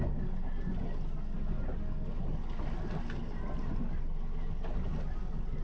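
Steady wind and choppy sea water around a small open fishing boat, a constant low rumble.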